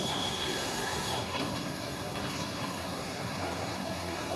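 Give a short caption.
CNC band saw running with a steady mechanical noise and hum while its automatic carriage feeds timber toward the blade.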